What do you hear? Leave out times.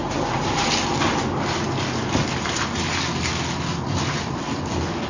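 Boxer dog chewing and mouthing a small toy on its cushion bed: soft rustling and gnawing.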